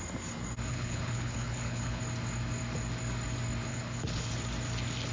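Insects chirping steadily in a high, pulsing trill over a steady low hum, with one sharp thud a little over three and a half seconds in as a soccer ball is kicked.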